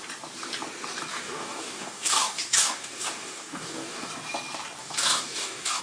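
A dog crunching and chewing dry food pellets from a bowl: faint chewing throughout, with a few sharper crunches about halfway and again near the end.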